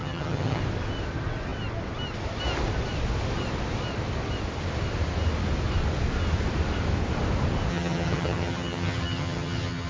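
Ocean surf breaking on the shore: a steady low rumble of waves that builds in the middle and eases near the end. A short high chirp repeats about twice a second over it.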